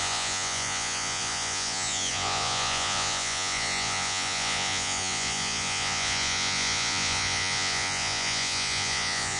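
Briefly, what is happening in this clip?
Angle grinder with a cutting disc running under load, cutting through steel.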